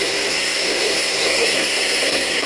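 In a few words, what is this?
vape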